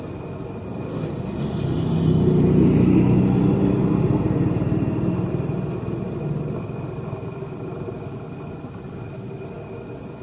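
A low rumble that swells over a couple of seconds, holds, then slowly fades, over a steady high insect drone.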